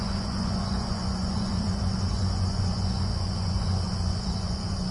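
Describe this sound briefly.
Evening chorus of crickets: a steady high-pitched trill without a break.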